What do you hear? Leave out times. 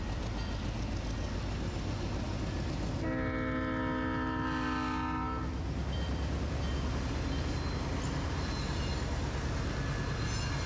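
Several Alco diesel locomotives with 251-series engines working hard upgrade, giving a heavy, steady low rumble.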